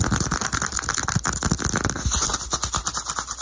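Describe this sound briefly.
Fingernails tapping and scratching fast on a round white plastic lid close to the microphone.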